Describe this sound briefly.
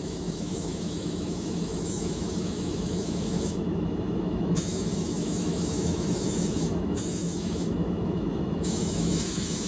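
Gravity-feed spray gun hissing as it lays silver metallic paint on a car fender, in several long passes broken by short pauses between trigger pulls, over a steady low rumble.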